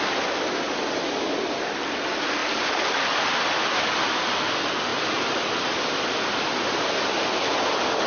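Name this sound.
boat wake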